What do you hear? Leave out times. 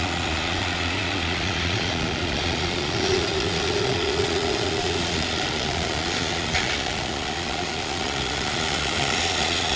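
Boeing 737 MAX 8's CFM LEAP-1B jet engines running steadily on the ground: a continuous rushing hum with a high whine, heard through the aircraft cabin.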